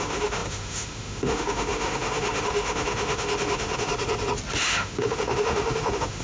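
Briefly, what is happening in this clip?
White coloured pencil scratching faintly over toothy mixed media paper in very small circles, broken by a few brief pauses as the pencil lifts.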